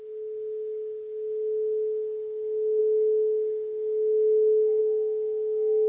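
Crystal singing bowls ringing with one pure sustained tone that swells and fades in slow waves; a fainter, higher bowl tone joins about four and a half seconds in.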